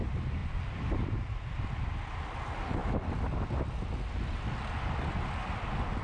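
Steady wind rushing and buffeting over the microphone of a cyclist riding along, a heavy low rumble with a rushing hiss above it.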